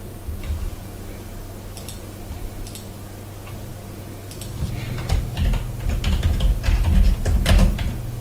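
Typing on a computer keyboard: a few scattered keystrokes at first, then a quick run of keys from about halfway through.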